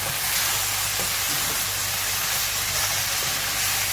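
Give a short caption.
Grated potato and carrot sizzling in oil in a frying pan as they are stirred with a metal spoon, with a few light scrapes of the spoon. A steady low hum runs underneath.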